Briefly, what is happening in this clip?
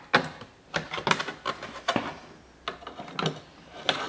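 Flat-blade screwdriver prying at the plastic tabs of a 2006–2010 Ford Explorer side-mirror cap: a run of irregular plastic clicks and scrapes.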